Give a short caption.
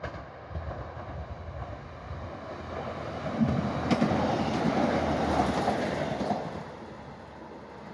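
A pair of Class 153 single-car diesel multiple units approaching and passing at speed.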